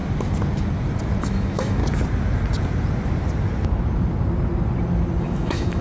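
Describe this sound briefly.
Tennis ball struck by rackets in a rally.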